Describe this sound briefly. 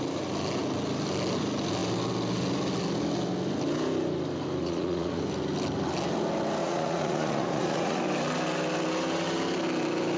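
Engines of lifted mega mud trucks running and revving in a mud bog, the pitch rising and falling again and again.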